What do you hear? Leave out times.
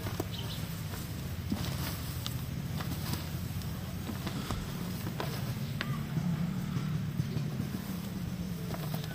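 Hands mixing dry rice husks and black soil in a plastic tub.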